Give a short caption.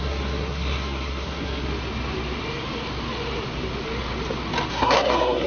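Traxxas TRX-6 6x6 RC crawler's stock brushed motor and geartrain running under load as the truck strains to climb a rock face.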